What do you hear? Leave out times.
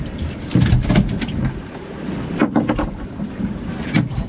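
Wind buffeting the microphone and choppy water slapping a small boat's hull, a continuous rough rumble, with a dozen or so sharp knocks and clatters from gear on deck scattered through it.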